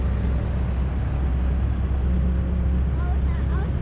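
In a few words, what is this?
tractor engine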